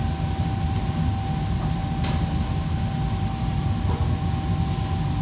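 Steady low mechanical rumble with a constant thin whine above it, the background running of a commercial kitchen, with two faint clicks, about two seconds in and near the end.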